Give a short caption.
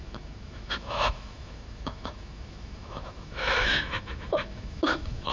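A person sobbing with gasping breaths and short broken cries.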